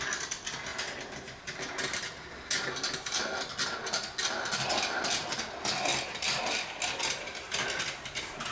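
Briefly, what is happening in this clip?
Steel balls rolling and clattering through a GraviTrax plastic marble run: a continuous rattle of many small clicks, with louder clacks now and then as balls drop and strike track pieces.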